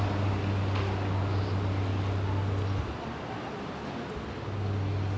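Steady low engine hum over outdoor background noise. The hum drops away about two and a half seconds in and comes back about a second and a half later.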